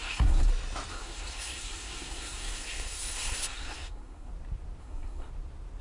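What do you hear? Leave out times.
Compressed-air blow gun blasting air through a Jonsered 2071 chainsaw carburettor to clean it out.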